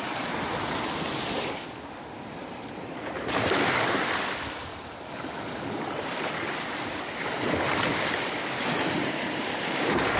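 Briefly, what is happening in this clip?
Baltic Sea surf: small waves breaking and washing up the sand.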